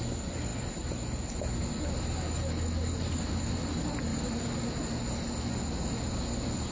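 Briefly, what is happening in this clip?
Steady high-pitched trilling of insects.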